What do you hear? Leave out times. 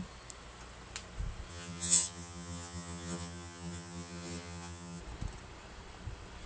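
Handling noise from the camera being moved: a few scattered sharp clicks and soft knocks over a steady faint hiss.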